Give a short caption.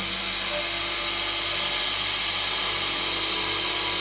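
Small drill press running steadily while a fine bit drills into a small threaded copper part; the motor's whine dips in pitch a few times as the bit bites under load.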